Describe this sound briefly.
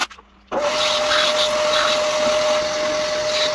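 Old metal lathe running, its cutting tool turning a bronze workpiece, with a steady whine over machining noise.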